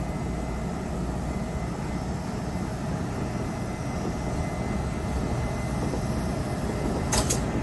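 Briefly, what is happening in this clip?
Taiwan Railways electric locomotive and freight wagons pulling slowly away from a standstill, giving a steady low rumble with a faint steady whine.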